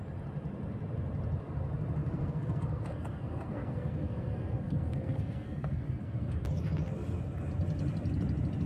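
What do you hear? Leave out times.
City street traffic.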